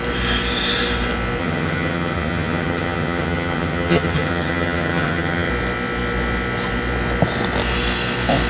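Steady electrical hum from the aquarium's pump, with a couple of faint clicks.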